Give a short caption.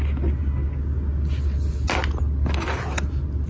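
Fingers handling a small plastic toy doll: soft scrapes, rustles and light taps.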